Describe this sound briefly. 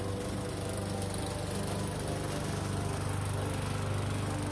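Victa petrol walk-behind lawn mower engine running steadily while cutting grass.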